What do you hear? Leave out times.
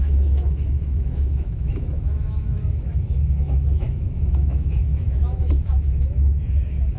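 Steady low rumble of a moving passenger train heard from inside the carriage, with faint voices here and there.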